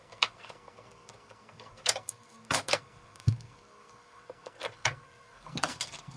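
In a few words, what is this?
drawer slides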